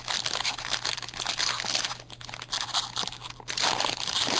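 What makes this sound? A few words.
card wrapper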